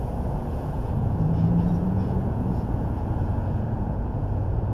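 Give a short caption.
Car engine and road noise while driving.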